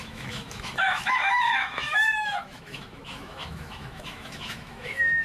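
A rooster crowing once, about half a second in, for under two seconds and ending on a falling note. A brief high call follows near the end.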